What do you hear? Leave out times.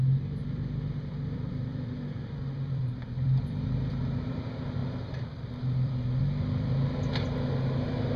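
Toyota FJ Cruiser's 4.0-litre V6 running at low crawling speed, a steady low engine note that grows louder as the truck comes close and passes. Tyres crunch and click over gravel and dirt, loudest late on.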